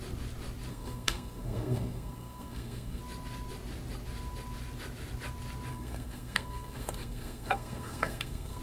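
A gua sha scraping tool rubbing over the oiled skin of a back, with a few sharp clicks as it crunches over scar tissue.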